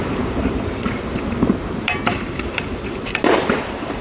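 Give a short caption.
Fireworks going off: scattered pops and bangs.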